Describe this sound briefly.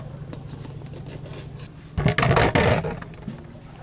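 A hen clucks softly a few times.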